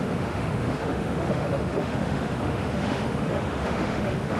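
Wind buffeting the microphone over the rush and slap of choppy sea water around racing sailing dinghies, with a heavy low rumble.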